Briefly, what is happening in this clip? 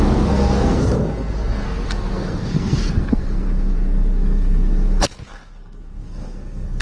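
Snowmobile engine, a Ski-Doo Skandic 900 ACE, running steadily with its pitch rising and falling a little as it travels.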